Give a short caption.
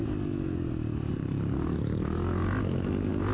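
Honda CRF250F's single-cylinder four-stroke engine, fitted with an opened airbox and a full stainless sport exhaust, ridden hard: its pitch rises and falls again and again as it accelerates, shifts and rolls off the throttle.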